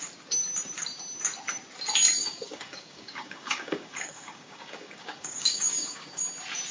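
A golden retriever crunching and chewing a treat off a tiled floor: irregular crisp clicks and crunches, the loudest about two seconds in, with light metallic jingling from its collar ornaments twice.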